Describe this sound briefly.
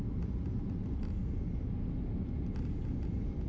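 Cabin noise of a Boeing 767 taxiing: a steady low rumble of the engines and airframe with a faint high steady tone.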